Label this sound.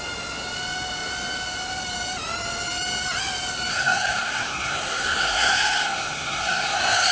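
quadcopter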